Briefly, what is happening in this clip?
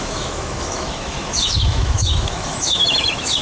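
Small birds chirping outdoors, short high notes repeated many times throughout.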